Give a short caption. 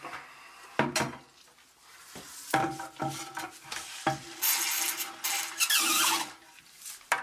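Water rushing and splashing in a toilet tank in several irregular bursts, with short knocks and clicks of handling between them.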